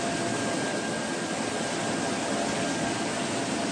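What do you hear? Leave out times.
Corn-milling machinery running: a loud, steady rushing noise of mills and air-conveying fans, with a steady high whine on top.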